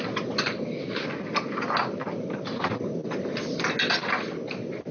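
Scattered light clicks and knocks of people getting up from office chairs and moving around a conference table, over a steady low background noise, heard through a Shure MXA710 linear microphone array as far-end Zoom audio.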